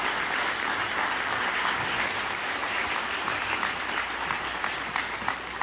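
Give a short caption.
Audience applause for a speaker.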